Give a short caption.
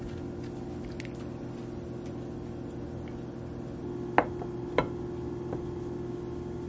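Light clinks and knocks of kitchen containers being handled and set down: a ceramic butter dish, its bamboo lid and a metal spreader knife.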